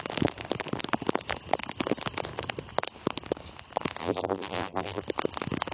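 Heavy rain falling, heard as a dense run of irregular drop clicks hitting close to the microphone.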